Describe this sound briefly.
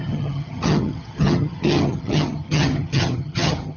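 Rhythmic rasping strokes of hand work on a steel rebar mat: a few longer strokes.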